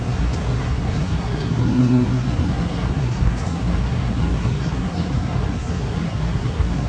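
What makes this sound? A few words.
traffic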